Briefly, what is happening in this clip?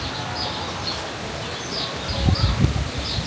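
Outdoor ambience of small birds chirping over and over, short high chirps all through.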